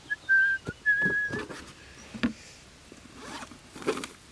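A few whistled notes, each held at one pitch, ending about one and a half seconds in. Then come quieter scrapes and rustles as a plastic cool box is opened and rummaged through.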